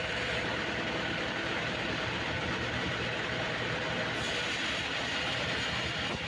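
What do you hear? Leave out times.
Vertical band sawmill running steadily, its blade cutting through a mahogany log.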